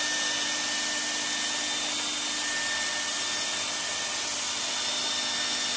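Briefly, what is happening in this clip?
CNC router spindle running steadily while routing a sheet, a high whine over a continuous rushing hiss.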